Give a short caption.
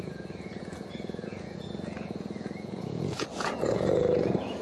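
Jaguar growling.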